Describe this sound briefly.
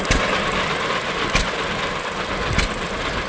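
John Deere 3 HP hit-and-miss engine running and driving a chain-driven paddle elevator.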